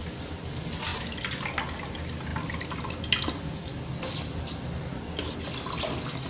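Raw rice being tipped into the liquid in a pressure cooker and stirred, making small wet splashes and drips, with scattered light taps of a steel ladle against the pot.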